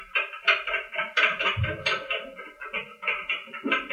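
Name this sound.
microscope objective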